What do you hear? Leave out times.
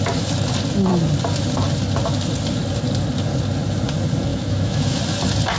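Chopped onions sizzling as they fry in oil in a hot non-stick frying pan, with the light scraping and knocks of a ladle stirring them.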